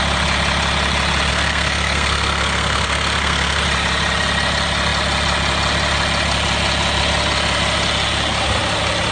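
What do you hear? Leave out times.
Caterpillar diesel engine idling steadily.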